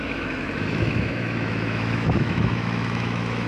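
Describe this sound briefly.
Tafe 45DI tractor's diesel engine running steadily in a flooded paddy field.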